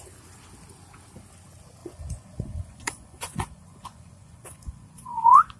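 A person gives one short whistle that rises in pitch near the end, calling the dog. A few scattered taps and clicks come before it.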